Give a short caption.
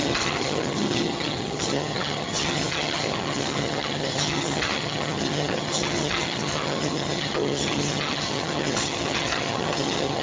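Food-production line machinery running: a steady mechanical din with a dense, irregular stream of clicks and clatters from conveyors.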